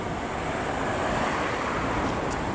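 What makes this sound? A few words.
wind and traffic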